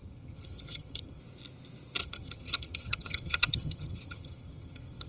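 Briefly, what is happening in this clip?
Precision Phillips screwdriver driving tiny screws into a phone's plastic rear case: faint, scattered clicks and scratches of the metal tip turning in the screw heads.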